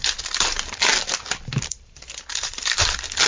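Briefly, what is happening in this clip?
Foil wrappers of 2015 Panini Prizm football card packs being torn open and crinkled by hand, in repeated bursts with short pauses between.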